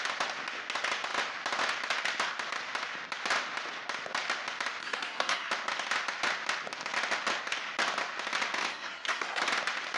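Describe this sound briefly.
Aerial fireworks crackling: a dense, unbroken run of rapid sharp pops that goes on without pause.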